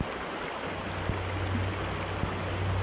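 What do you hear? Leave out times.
Shallow mountain stream running over rocks: a steady wash of water.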